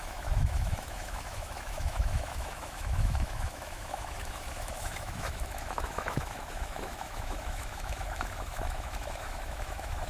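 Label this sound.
pouring water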